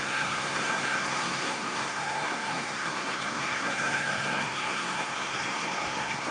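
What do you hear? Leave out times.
Model railway train running round the track.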